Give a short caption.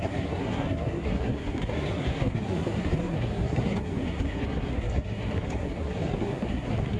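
Steady wind rush buffeting the microphone of a camera mounted on the outside of a moving car, mixed with tyre and road noise at cruising speed.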